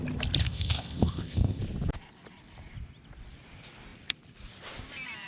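A released bass splashing into the water beside a kayak, over a heavy low rumble of wind on the microphone. About one and a half seconds in this cuts off abruptly to a quieter open-air background, with one sharp click later on.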